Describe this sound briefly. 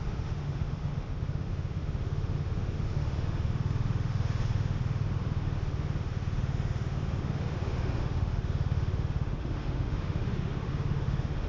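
Motorcycle riding through city traffic: a steady, low engine and road rumble.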